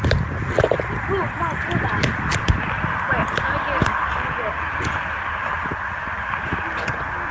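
Campfire wood crackling with scattered sharp pops, over faint distant voices.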